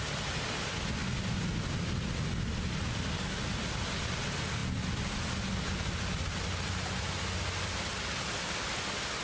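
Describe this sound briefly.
Heavy rain falling steadily in a thunderstorm.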